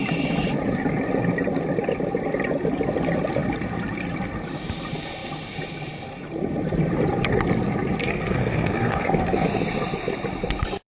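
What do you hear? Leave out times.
Scuba breathing heard through an underwater camera housing: exhaled regulator bubbles gurgling.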